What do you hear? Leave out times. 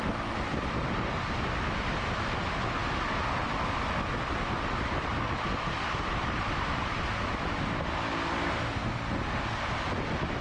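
Electric shop fans running, a loud, steady whooshing rush of air with no breaks.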